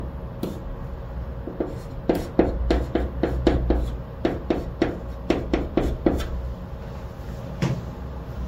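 Chalk writing on a chalkboard: a quick run of short taps and scratches as character strokes are written, about three or four a second, densest from about two to six seconds in, then a single stroke near the end.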